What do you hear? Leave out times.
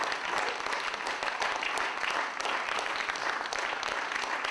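Audience applauding steadily.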